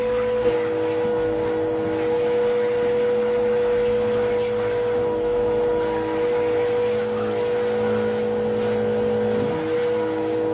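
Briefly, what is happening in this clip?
Vacuum cleaner running steadily as its hose nozzle sucks over pool table felt: a steady motor whine with a rush of air.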